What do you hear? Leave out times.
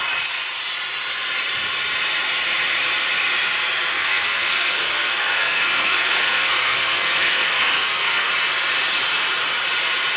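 Steam locomotive standing and venting steam in a loud, steady hiss.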